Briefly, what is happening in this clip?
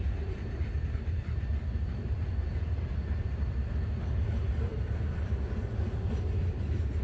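Freight cars of a CSX manifest train rolling past: a steady, loud rumble of steel wheels on the rails.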